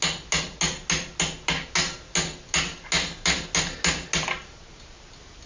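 Claw hammer lightly tapping a 1-inch socket to drive a sealed cartridge bearing into a Gary Fisher Evolution press-fit bottom bracket shell: a quick, even run of ringing metallic taps, about three a second, that stops about four and a half seconds in.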